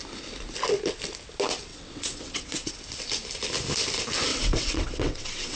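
Clear plastic shrink-wrap being peeled off a phone box and crinkling in the hand, with a couple of soft knocks from the box being handled about five seconds in.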